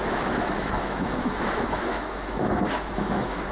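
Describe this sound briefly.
A small dog burrowing under a duvet on a bed.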